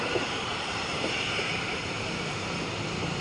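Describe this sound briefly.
Steady rumbling rush of a Nilgiri Mountain Railway metre-gauge passenger train in motion, heard from an open carriage window: wheels running on the rails with the noise of the moving train.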